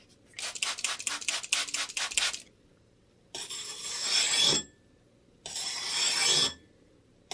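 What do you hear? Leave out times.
Steel axe blade edge being sharpened on a handheld sharpening stone.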